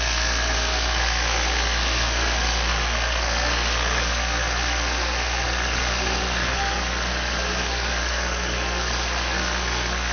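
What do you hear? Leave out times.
Massey Ferguson 275 tractor's diesel engine running steadily, driving a tractor-mounted auger rig boring a pile hole in soil.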